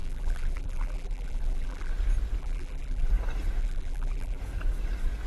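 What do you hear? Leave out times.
Water lapping and swishing against a plastic kayak's hull as it moves along, over a low steady rumble, with a few faint splashes.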